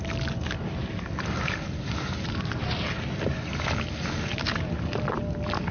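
Crunchy chunks of dry dirt crumbled by hand into a tub of water: scattered crackles and sharp little crunches as pieces break and drop, over a steady low rumble.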